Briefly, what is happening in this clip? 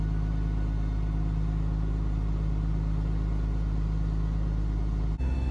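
Fire trucks' engines running steadily at the scene, a continuous heavy hum with steady whines on top.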